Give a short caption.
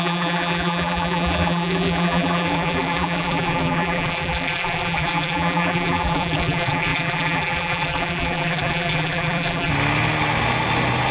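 Quadcopter's electric motors and propellers heard from its onboard camera, a steady buzzing hum whose pitch drops and rises a few times as the throttle changes.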